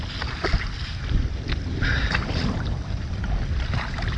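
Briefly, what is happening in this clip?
Wind rumbling steadily on the microphone of a small inflatable boat on a choppy sea, with water slapping and splashing against the hull. A few short vocal sounds break in now and then.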